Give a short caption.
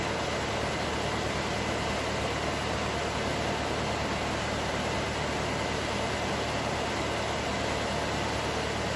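Ford 8N tractor's four-cylinder flathead engine idling steadily.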